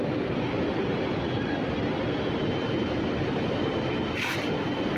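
Steady din of sugar-mill machinery. About four seconds in there is one short, sharp hiss as the red sampling valve on the vacuum pan is worked.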